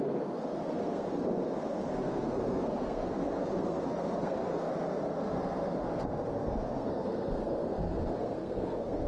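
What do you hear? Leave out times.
Loud steady rushing noise on the microphone.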